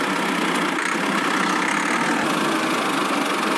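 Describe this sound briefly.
Steady engine-like running noise of a tractor as the toy mini tractor drives with its trolley.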